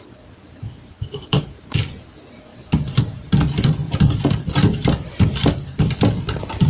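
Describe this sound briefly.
A metal spoon stirring powdered pink lemonade mix into water in a plastic cup.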